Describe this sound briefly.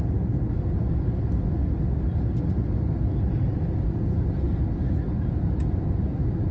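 Steady low rumble inside an airliner cabin on approach to landing.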